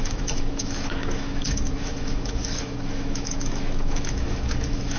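Computer keyboard typing: faint, irregular key clicks in quick runs as a name and password are entered, over a faint steady low hum.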